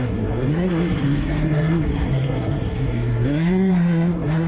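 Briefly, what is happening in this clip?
Husqvarna 125 cc dirt bike engine being ridden hard.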